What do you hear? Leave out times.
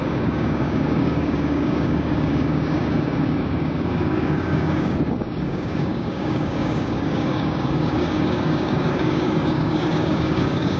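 Boat engine running steadily at cruising speed, with wind and water rushing past the hull.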